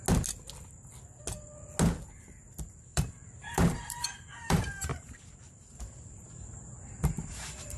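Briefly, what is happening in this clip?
Meat cleaver chopping through a singed pig's trotter onto a wooden board.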